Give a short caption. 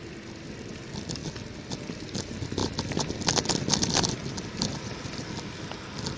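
Bicycle tyres crunching over a loose gravel road, with a rattle of frequent sharp clicks and knocks from stones and the bike.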